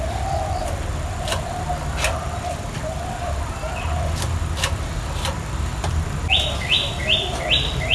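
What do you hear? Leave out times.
Birds calling steadily.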